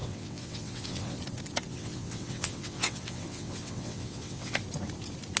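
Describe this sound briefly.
Food-prep handling sounds: a paper towel rustling against raw lamb and a knife cutting between lamb ribs on a wooden board, with scattered small clicks over a low steady rumble.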